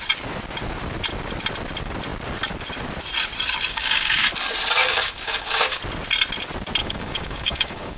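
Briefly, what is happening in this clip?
Masking tape being peeled off a freshly painted fuel tank and crumpled up.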